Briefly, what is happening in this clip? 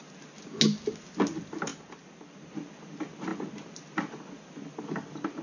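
Irregular clicks, taps and light knocks from handling test leads, probe clips and a circuit board.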